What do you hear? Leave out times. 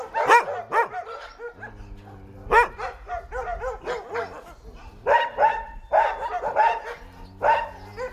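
Several dogs barking and yapping in quick, overlapping volleys, the barking continuing with only brief let-ups.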